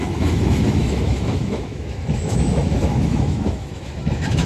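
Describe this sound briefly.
Electric multiple-unit local train running past along the platform close by.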